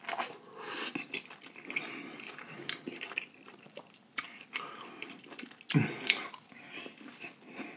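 Chewing and biting into sauce-coated corn on the cob: scattered short crunches and mouth clicks, with a louder one about five and a half seconds in.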